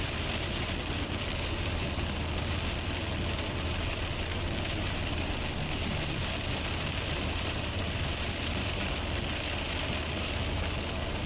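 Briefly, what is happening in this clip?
Heavy rain hitting a car's windscreen and roof, over the steady rumble and hiss of tyres on a wet motorway, heard from inside the moving car.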